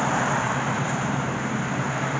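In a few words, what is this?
freight train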